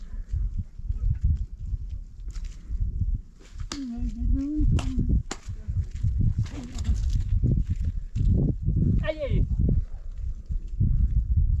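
Constant low rumbling outdoor noise, uneven in level, with a few short calls over it; one call about a third of the way in is held for about a second.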